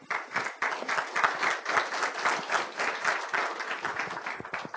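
Audience applauding: many hands clapping at once, starting suddenly and dying away near the end.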